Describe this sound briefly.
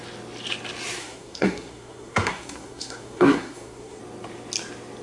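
Chewing and eating shrimp Alfredo with zucchini noodles: wet mouth sounds and sharp smacks at irregular moments, with a fork now and then scraping the pasta in the plate.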